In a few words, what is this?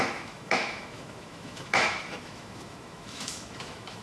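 hand tool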